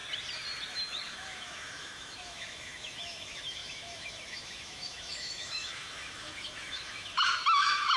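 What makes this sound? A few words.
birds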